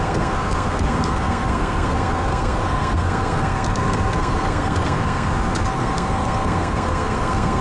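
Keystrokes on a computer keyboard: light clicks at irregular intervals as a message is typed. Under them runs a steady hiss with two constant tones.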